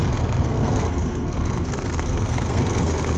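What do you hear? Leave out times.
Passenger train running at speed, heard from on board: a steady rumble of the wheels and carriage with a low hum and a few faint clicks.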